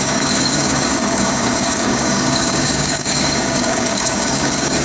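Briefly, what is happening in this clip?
Chinese mini lathe running steadily while a large-diameter HSS twist drill cuts into a spinning workpiece, with a steady high whine over the machine noise.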